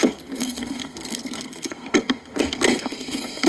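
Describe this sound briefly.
Keys jangling and sharp metal clicks and knocks as a key-locked lockbox is shut and locked.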